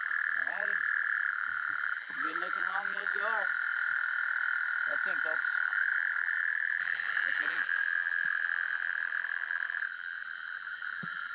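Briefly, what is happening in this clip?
Loud, unbroken night chorus of frogs calling.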